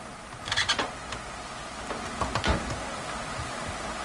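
A few light clicks and taps as the metal display hinge of a Lenovo ThinkPad T440 is worked by hand against the laptop's plastic frame: a short cluster about a second in and one sharper click near the middle.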